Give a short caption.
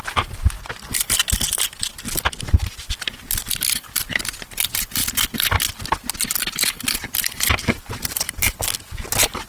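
Printed support material being broken out of a black ABS 3D-printed part by gloved hands.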